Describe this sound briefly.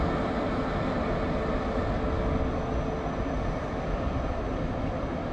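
A train pulling away.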